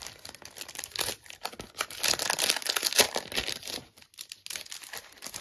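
Clear plastic wrapping on a stack of paper planner inserts crinkling and rustling as it is handled and opened, densest about halfway through.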